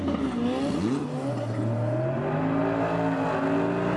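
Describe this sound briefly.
Mustang drag car doing a burnout: the engine is held at high revs with the spinning tyres squealing and hissing.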